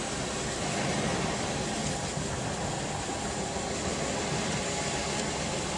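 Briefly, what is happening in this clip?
Steady road noise heard inside a moving car's cabin, the tyres hissing on a wet road surface.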